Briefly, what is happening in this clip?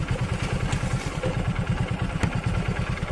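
Motorcycle engine running steadily with a rapid, even exhaust beat as the bike is ridden.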